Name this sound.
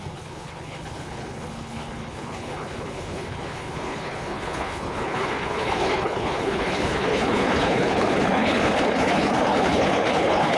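freight train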